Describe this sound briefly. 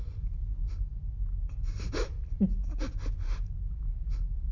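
A young man crying quietly: sniffs and shaky breaths scattered through.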